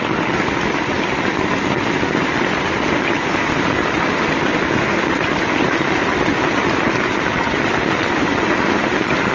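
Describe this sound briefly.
Heavy rain falling steadily on corrugated metal roof sheeting and a wet concrete yard, with runoff pouring off a roof edge.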